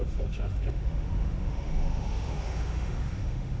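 Steady low rumble of a motor vehicle, with a hiss swelling and fading around the middle.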